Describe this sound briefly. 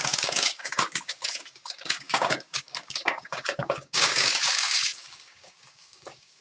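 Gold foil wrapping paper crinkling and tearing as it is stripped off a small cardboard box, in long noisy stretches. Scattered clicks and rustles follow as the box and a stack of trading cards are handled.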